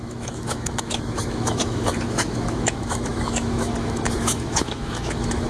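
Tiger cub suckling from a milk bottle: a run of irregular wet smacking clicks over a steady low hum.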